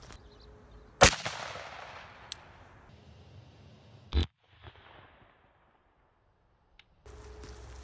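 A single 5.56 rifle shot, loud and sharp, about a second in, with its echo fading over the next two seconds. A second sharp crack follows about three seconds later.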